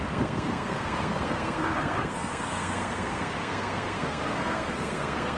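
Steady rush of road traffic as cars stream past on a busy city avenue, with faint voices of passers-by underneath.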